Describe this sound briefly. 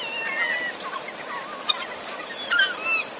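Gulls calling while squabbling over salmon.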